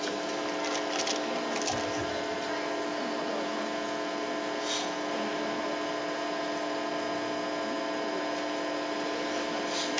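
Steady drone of several held tones over the loudspeakers, unchanging throughout, with a few faint clicks.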